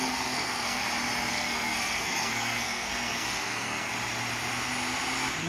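Dual-fuel alcohol pulling tractor's engine running steadily, an even drone with a constant low hum and no revving.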